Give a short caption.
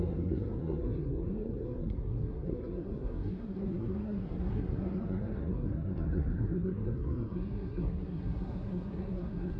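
A motorboat engine drones steadily out on the water.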